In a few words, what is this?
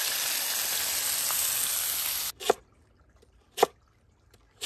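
frying food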